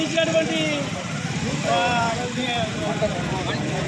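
A person speaking in Telugu, with a steady low rumble of background noise underneath.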